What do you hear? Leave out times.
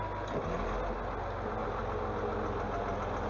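Diesel engine of an Atlas 1602 wheeled excavator running steadily as the machine drives over snow. Its note shifts a few times with throttle and load, and a few sharp knocks come from the machine.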